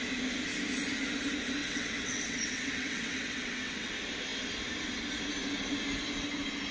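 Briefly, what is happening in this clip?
PKP Intercity passenger coaches rolling along the rails, a steady rumble of wheels on track that slowly fades.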